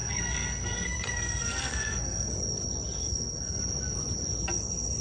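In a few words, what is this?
rooster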